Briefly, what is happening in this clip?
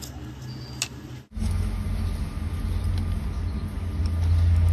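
Low, steady background rumble that swells and fades.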